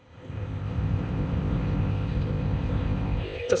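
Wind rumbling on the microphone, a steady low noise that fades up after a cut, with a voice starting near the end.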